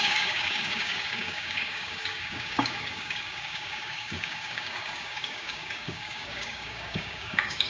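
Hot oil sizzling in a kadhai as chicken kabab patties fry. The sizzle is loudest at the start and settles to a steady hiss, with a few soft clicks.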